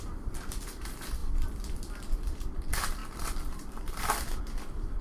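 Foil wrapper of an Upper Deck Artifacts hockey card pack crinkling as it is handled and torn open, with two sharper rips about three and four seconds in.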